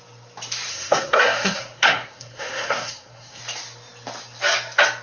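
Wooden bar stools being turned and set down on a hard floor: a few clattering wooden knocks and scrapes, the loudest about half a second in and again near the end, over a steady low hum.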